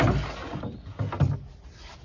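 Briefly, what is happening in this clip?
Wooden knocks and bumps as wooden frame pieces and a plank panel are handled and set down on a wooden workbench: about five knocks.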